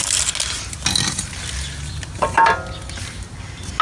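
Metal clinks of a disc brake caliper being worked down over new pads into its bracket: light rustling, then two sharp clinks, about two and a half seconds in and near the end, the second one ringing on.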